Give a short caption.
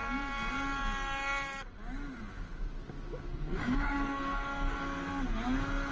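Snowmobile engine revving up and down again and again under throttle.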